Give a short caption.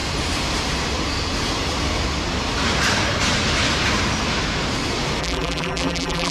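JR Freight EH500 electric locomotive and its long rake of container wagons passing through a station at speed.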